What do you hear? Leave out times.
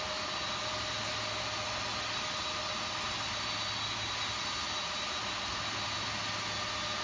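General Electric TF39 turbofan engines of a C-5 Galaxy running steadily: a loud, even rush of jet noise with several steady high whining tones on top.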